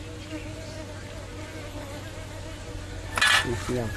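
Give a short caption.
Honeybees buzzing around opened honeycomb frames, a steady faint wavering hum.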